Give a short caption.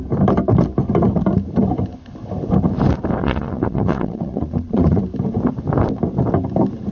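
Gusty wind buffeting the microphone of a camera raised on a pole, with irregular knocks and rustles of handling as the pole is moved about.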